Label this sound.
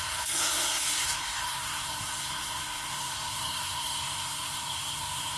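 chain grinder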